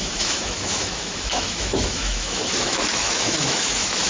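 Chalk writing on a blackboard: faint, scattered scratches and taps of the chalk as words are written.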